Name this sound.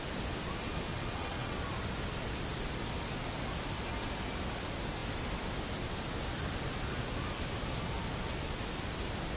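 cricket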